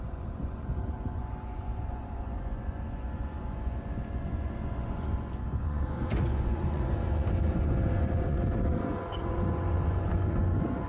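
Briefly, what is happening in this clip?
Caterpillar 315C L excavator's diesel engine running steadily at idle.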